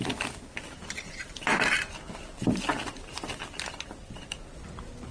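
Hands handling small hard objects and a cloth bag on a cloth-covered table: scattered clinks and knocks, the loudest about one and a half seconds in and another about a second later, with light rustling and ticks between.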